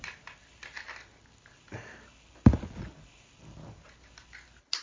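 Scattered clicks, knocks and rustling from Beyblade launcher parts being handled and pulled apart, with one sharp knock about two and a half seconds in.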